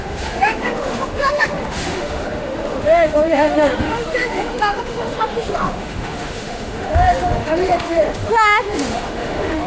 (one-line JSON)
{"title": "Jadavpur Station, Kolkata, West Bengal, India - Jadavpur station platform ambience", "date": "2013-09-12 06:01:00", "description": "Jadavpur station is a sub urban station on the Sealdah south section within city's municipal area. This section is very busy all the time. This is the most efficient and cheapest way to connect the city with southern areas upto Sunderbans. The train are extremely crowded all the time. And the platforms are very busy. This recording is made early in the morning, at 6 am.", "latitude": "22.50", "longitude": "88.37", "altitude": "7", "timezone": "Asia/Kolkata"}